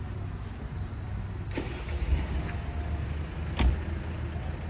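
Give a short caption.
Car engine idling, a steady low hum.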